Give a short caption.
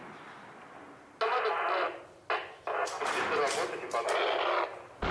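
Urban gunfire: volleys of automatic fire and single shots, with men's voices shouting between them.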